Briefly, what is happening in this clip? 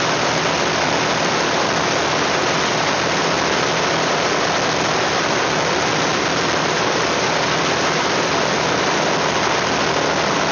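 The four Rolls-Royce Merlin V12 engines of an Avro Lancaster bomber running steadily on the ground, propellers turning, with no change in pitch or level.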